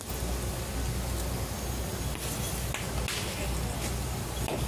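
Large fire consuming a wooden ceremonial king boat (wang chuan) on a burning pyre: a steady rush of flame noise with sharp crackles and pops, the loudest about three seconds in and near the end.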